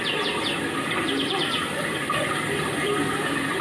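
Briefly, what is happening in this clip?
Steady rush of running water.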